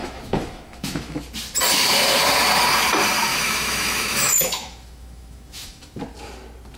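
Footsteps on a wooden floor, then water running from a kitchen tap for about three seconds before it is shut off abruptly.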